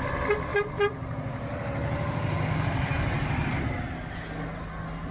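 A horn sounds three quick short toots about half a second in. Then a car-transporter truck's engine runs with a low rumble as the truck drives past, growing louder in the middle and easing off near the end.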